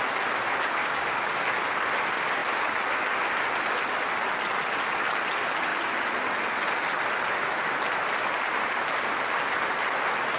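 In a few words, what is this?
applause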